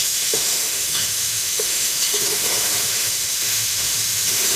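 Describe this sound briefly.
Mutton pieces and onions sizzling and frying in hot oil in a metal pot, stirred with a slotted metal spatula. The steady sizzle is broken by occasional scrapes and clicks of the spatula against the pot.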